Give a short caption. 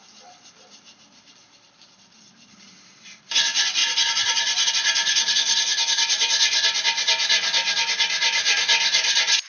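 Metal motorcycle fuel tank being hand-sanded with an abrasive pad: steady rubbing in two long spells with a short break between.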